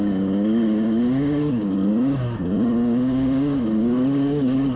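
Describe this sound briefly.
Dirt bike engine running hard while being ridden, its pitch rising and falling steadily with the throttle.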